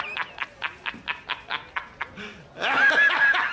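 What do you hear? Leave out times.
A man laughing hard.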